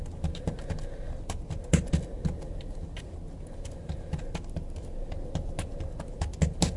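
Hands patting and pressing a piece of dough flat on a hard countertop: a run of soft, irregular taps and pats, with one slightly louder near the end.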